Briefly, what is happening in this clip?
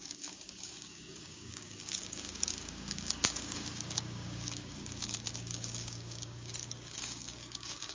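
Small clear plastic bag crinkling and crackling as it is handled, in a dense run of irregular rustles and clicks.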